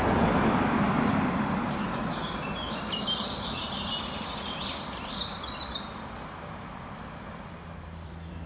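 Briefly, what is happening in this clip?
Airbus H135 helicopter's Pratt & Whitney PW206B3 turboshaft engines starting up: a low hum comes in.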